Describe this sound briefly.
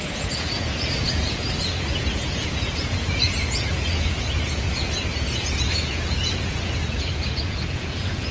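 A migrating flock of birds calling from the trees: a continual scatter of short, high chips and twitters, busier in some stretches than others, over a steady low rumble.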